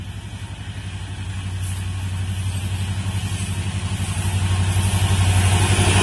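Twin WDG4 diesel-electric locomotives, with EMD two-stroke V16 engines, hauling a tanker train as they approach. Their low, rhythmic engine throb grows steadily louder.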